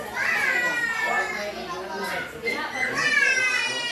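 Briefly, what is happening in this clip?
Crowd of adults and children talking over one another in a room.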